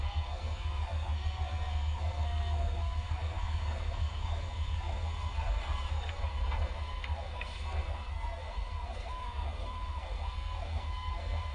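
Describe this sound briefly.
Fire truck siren in a fast yelp.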